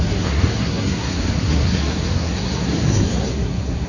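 Wind buffeting the microphone: a steady low rumble with a hiss above it. A few faint high chirps come near the end.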